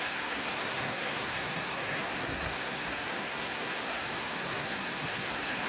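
Heavy rain pouring down in a steady hiss, heard from under a covered shelter.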